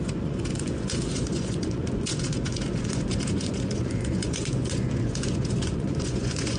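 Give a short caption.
Clear plastic wrapping crinkling and tearing as it is cut with a box cutter and pulled off a stack of CD cases, with scattered sharp crackles and clicks.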